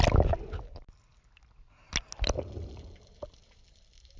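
Sea water splashing and gurgling over an action camera as it plunges below the surface, loudest in the first second. Then muffled underwater sound with a few sharp clicks about two seconds in.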